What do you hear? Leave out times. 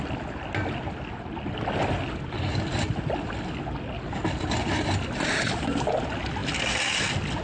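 Hand-operated yabbie pump working in a shallow creek, drawing up water and gravel from the creek bed, with irregular sloshing and splashing as each stroke is pumped and emptied.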